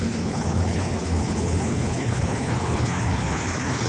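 Steady outdoor background noise, a low rumble with an even hiss over it and no distinct events.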